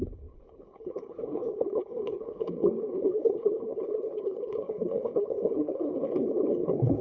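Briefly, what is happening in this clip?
Muffled underwater noise.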